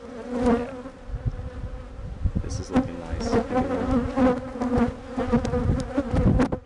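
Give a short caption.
Honey bees buzzing loudly around an open hive, a steady hum close to the microphone, with scattered short knocks throughout.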